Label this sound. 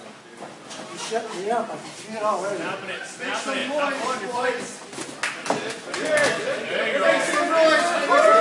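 crowd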